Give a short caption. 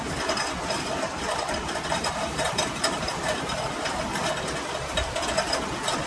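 Rain falling in a storm: a dense patter of drop ticks over a steady hiss.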